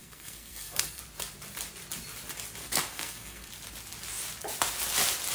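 Scattered light taps and knocks of items and parcels being handled, with plastic packaging starting to rustle near the end.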